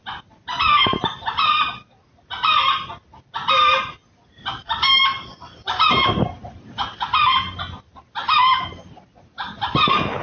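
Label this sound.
chicken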